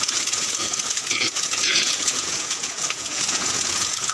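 A loft full of domestic pigeons cooing and fluttering their wings, over a steady background hiss.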